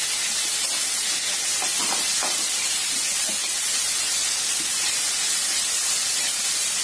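Chopped onion, tomato, dry coconut, garlic and ginger sizzling in hot oil in a frying pan, a steady hiss, with a few faint scrapes of a spatula stirring them about two seconds in.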